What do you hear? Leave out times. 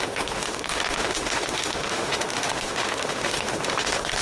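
Burning wood logs crackling in a fireplace.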